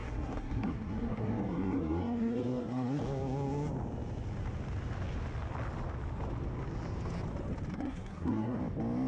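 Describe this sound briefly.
TM 300 two-stroke motocross bike's single-cylinder engine being ridden hard, revving up and dropping back over and over as the throttle is worked through the turns.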